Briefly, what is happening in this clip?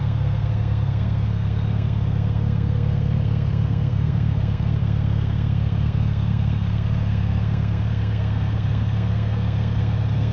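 A 2022 Kawasaki Z900RS's inline four-cylinder engine idling steadily in neutral.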